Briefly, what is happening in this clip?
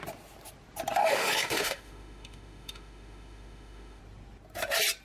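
Nested titanium mugs, a Snow Peak 220 ml double-wall and a Keith 600 ml, being pulled apart.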